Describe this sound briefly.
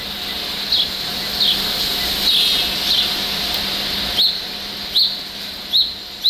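Heavy rain and traffic on a wet city street.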